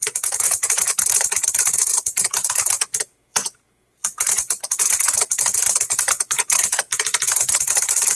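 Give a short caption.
Fast typing on a custom 3D-printed hall-effect keyboard whose key presses also switch a generic 8-channel relay board, so every keystroke comes with a sharp relay click.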